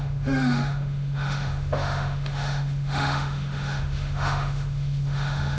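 A person gasping and panting hard, quick heavy breaths about one and a half a second, over a steady low hum.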